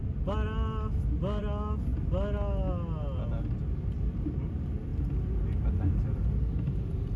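Steady low rumble of a car driving on a wet road, heard from inside the cabin. In the first half a voice holds a few long, falling sung notes.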